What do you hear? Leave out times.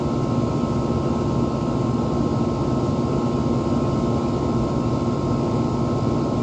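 Outdoor air-conditioner condenser unit running: a steady, unchanging hum with a faint, higher steady tone over it.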